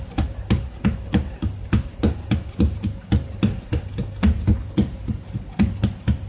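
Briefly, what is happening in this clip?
Hands patting and pressing a ball of cookie dough flat on a marble countertop.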